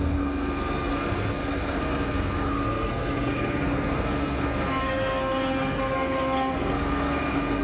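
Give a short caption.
Lorry air horns blowing over the rumble of passing trucks: one horn tone held throughout.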